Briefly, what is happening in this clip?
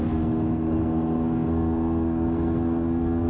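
Piranha YX140 pit-bike single-cylinder four-stroke engine at full throttle.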